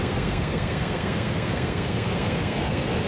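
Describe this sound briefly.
Athirapally Falls in heavy flood: a loud, steady rush of falling water.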